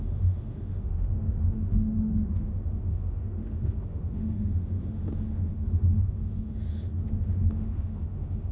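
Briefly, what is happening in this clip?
Low, steady road rumble of a moving car heard inside the cabin, from its tyres and engine at motorway speed.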